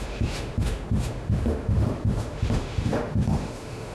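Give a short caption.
Gloved hands pressing and rubbing grout into a mirror-glass mosaic laid on a plastic sheet.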